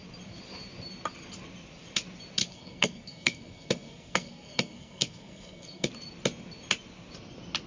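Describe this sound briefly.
Stone pestle pounding garlic in a stone mortar.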